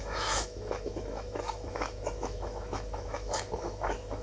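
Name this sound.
chewing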